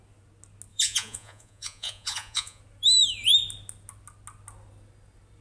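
Caged green parakeet calling: a run of short, sharp chirps from about half a second in, then a loud whistle that dips in pitch and rises again, followed by a few faint quick ticks.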